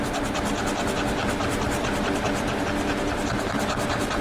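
A pointed pen-like scratcher scraping a scratch-off sticker on a laminated savings card in quick, even strokes, a few louder scrapes about three and a half seconds in.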